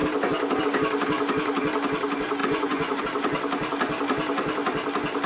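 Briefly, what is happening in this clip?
Vintage stationary diesel engine with large flywheels running.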